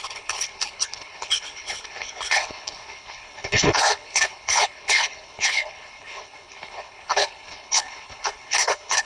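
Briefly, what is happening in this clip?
Metal spatula scraping and clinking against an aluminium wok while stir-frying pork and green onion stems.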